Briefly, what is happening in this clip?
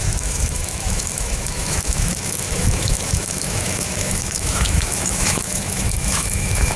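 Rain falling onto shallow muddy flash-flood water running over the ground, with many small drop splashes over a low rumble.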